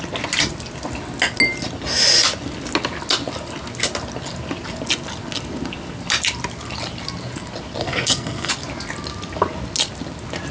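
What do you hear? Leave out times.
Two people eating saucy chicken feet adobo by hand, close to the microphone: wet chewing, lip-smacking and sucking at the soft skin and small bones, with frequent irregular sharp clicks.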